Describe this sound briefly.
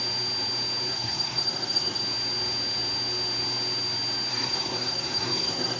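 Cessna T206's turbocharged six-cylinder engine brought up to takeoff power.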